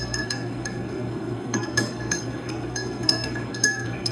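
Metal bar spoon stirring in a glass mixing beaker, clinking against the glass several times a second at an uneven pace, each tap ringing briefly; the jam is being stirred to dissolve into hot water.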